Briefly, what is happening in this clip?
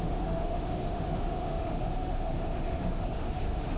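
Inside an MTR East Rail Line R-train electric multiple unit as it slows into a station.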